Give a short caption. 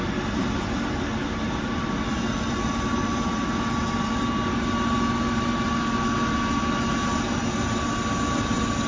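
Grapple truck engine running steadily at idle.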